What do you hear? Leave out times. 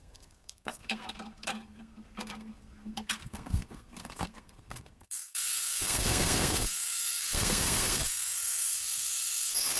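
Light clicks of small metal parts being handled.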